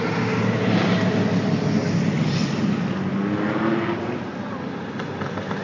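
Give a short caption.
Engines of vintage racing cars running hard as the cars pass one after another up a hillclimb road, the engine note rising and falling as they accelerate.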